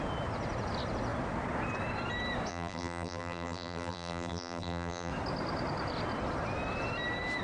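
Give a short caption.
Bald eagle giving runs of short, high chirping warning calls, repeated continuously, at an intruding eagle nearby. A steady low background rumble lies under the calls.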